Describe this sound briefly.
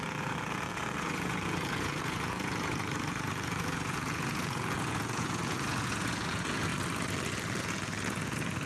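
Racing lawn mower engines running flat out as a pack circles a dirt oval.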